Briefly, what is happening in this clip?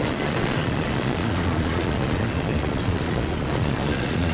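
Double-stack intermodal train's well cars rolling past: a steady rumble of steel wheels on rail with clickety-clack.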